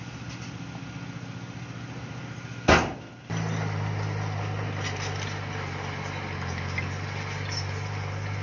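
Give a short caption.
Diesel engine of heavy construction machinery running steadily with a low, pulsing beat.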